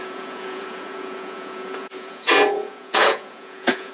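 The drill press's hinged top pulley cover being shut: two loud knocks under a second apart past the middle, the first with a short ring, then a small click near the end.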